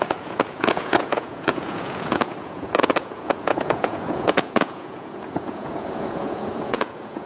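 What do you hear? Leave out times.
Aerial fireworks display: shells bursting in quick, irregular bangs over a steady crackle.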